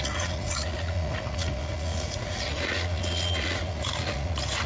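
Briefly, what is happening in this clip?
A spoon scraping soft frost off the inside of a freezer compartment, in bursts of gritty scraping.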